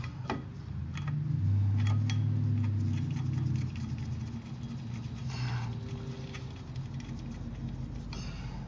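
Light metal clicks and clinks as pressure plate bolts are fitted by hand around a VW 1600's clutch pressure plate and flywheel. A steady low hum runs underneath and grows louder for a couple of seconds near the start.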